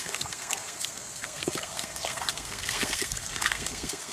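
A small hooked fish splashing and thrashing at the water's surface while it is played on a hand line, a run of short, irregular splashes.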